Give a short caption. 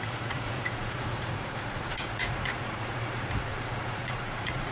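A few scattered metallic clicks and light taps as a T-handle driver is set on and turned on the clutch cover bolts, tightening them down snug. A low steady hum runs underneath.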